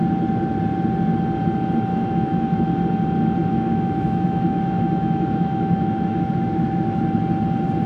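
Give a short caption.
Boeing 777-200 turbofan engine heard from inside the cabin in flight: a steady, even drone with a steady high whine on top and no change in pitch.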